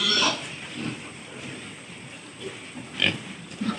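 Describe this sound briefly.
A pen of pigs grunting as they crowd at feed, in a steady run of short, irregular grunts.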